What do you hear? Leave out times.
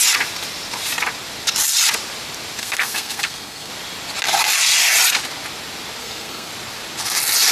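A 12-inch 440C stainless chef knife slicing through a sheet of paper.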